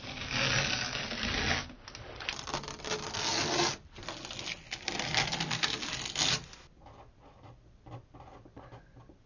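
Masking tape being peeled off the border of a painting on paper, in three long rasping pulls, each one a tearing sound.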